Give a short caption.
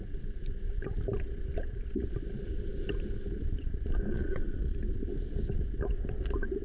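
Water sloshing and gurgling around an action camera held half-submerged at the sea surface.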